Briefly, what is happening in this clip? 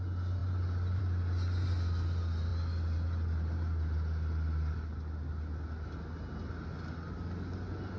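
A vehicle engine running loud and low as it drives along a rough dirt track, heard from on board.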